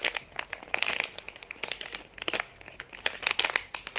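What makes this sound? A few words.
plastic wrapper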